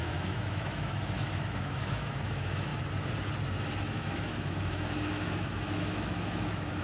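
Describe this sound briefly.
LiuGong 4180D motor grader's diesel engine running steadily under load as the grader pushes red soil with its blade.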